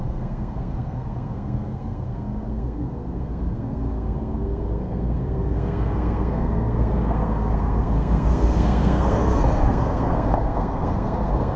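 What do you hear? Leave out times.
Car driving through city traffic: steady tyre and engine road noise.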